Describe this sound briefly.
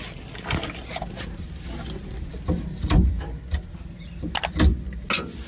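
Hands working in an excavator's fuse and relay box.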